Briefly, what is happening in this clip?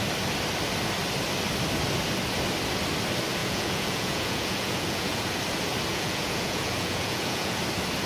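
Heavy rain pouring steadily onto trees and the ground, an even, unbroken hiss with no thunder or other distinct event.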